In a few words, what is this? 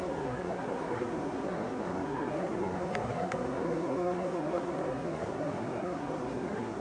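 industrial hum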